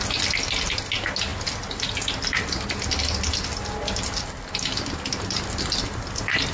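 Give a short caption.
Bread rolls deep-frying in hot ghee in a kadhai: steady sizzling with many irregular sharp crackles and pops.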